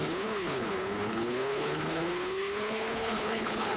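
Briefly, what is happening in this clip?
Honda 600 engine of a tubular-frame prototype racing car, heard from inside the cockpit, revving hard. Its pitch climbs and falls again and again, with several sharp drops as the driver lifts off and shifts.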